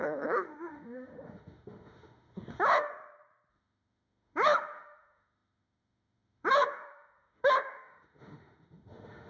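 Doberman barking loudly at close range: about five sharp barks a second or two apart, the first drawn out with a wavering pitch.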